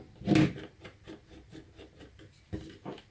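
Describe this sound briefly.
Small clicks and taps of a screwdriver and a wire being worked into the screw terminals of a plastic smart wall switch.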